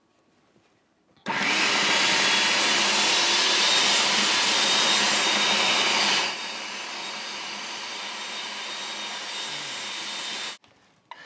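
Hamilton Beach food processor running, its blade chopping raw cauliflower into rice-sized bits. It starts about one and a half seconds in, runs loud for about five seconds, then drops to a quieter run and stops suddenly near the end.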